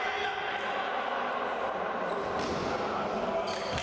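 Spectators' voices and shouting echoing in a sports hall just after a point, with a volleyball bouncing on the hard court floor and a thump near the end.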